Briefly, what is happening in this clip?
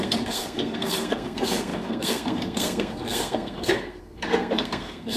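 Hand ratchet wrench clicking as it drives a lag bolt through a steel sliding-door track into the wall. There are a few scattered clicks first.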